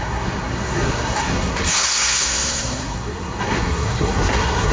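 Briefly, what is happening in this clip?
New York City Subway 1 train of R62A cars pulling out of the station, its wheels clattering over the rail joints and the rumble building as it gathers speed.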